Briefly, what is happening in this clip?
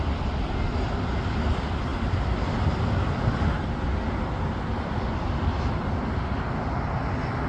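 Jet engine noise of an Airbus A321-211 on final approach, from its CFM56 turbofans.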